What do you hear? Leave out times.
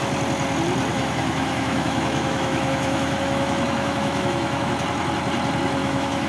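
Tractor diesel engine running steadily while driving a PTO-powered mini round baler that picks up dry crop residue, with a steady machine hum over the engine noise.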